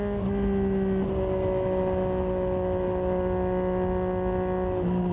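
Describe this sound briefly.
Yamaha MT-09's three-cylinder engine through a Yoshimura R55 slip-on exhaust, running at highway speed. Its pitch steps and eases lower as the bike slows.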